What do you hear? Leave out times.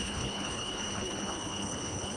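Front-loading washing machine on its spin cycle: the motor's high whine rises in pitch as the drum speeds up.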